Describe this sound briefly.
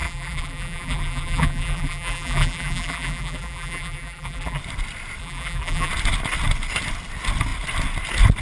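Mountain bike descending a rough, wet trail at speed.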